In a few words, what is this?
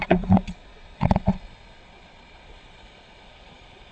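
camera handling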